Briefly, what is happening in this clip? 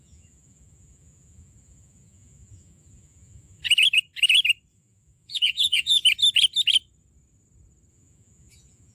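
Sooty-headed bulbul calls: loud, sharp chirps in short scattered bursts.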